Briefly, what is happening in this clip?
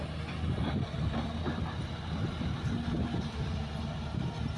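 Diesel engines of a light dump truck and a Kobelco hydraulic excavator running steadily, with scattered knocks and thuds.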